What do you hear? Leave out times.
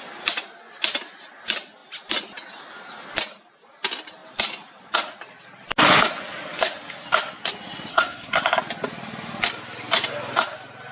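Hammer blows on a leaf-spring steel machete blade lying on a steel anvil.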